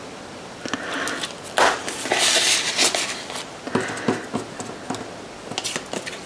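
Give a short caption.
Cardstock pages of a handmade scrapbook mini album being turned and handled.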